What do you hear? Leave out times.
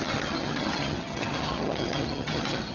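Freight train cars, boxcars and tank cars, rolling past close by.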